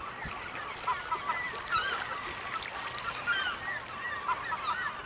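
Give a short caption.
Waterbirds calling.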